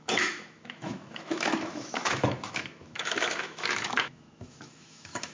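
Plastic Play-Doh toy tools (knives, forks, cutters) clattering and clicking against each other and the table as they are taken out and handled, in three spells of rattling.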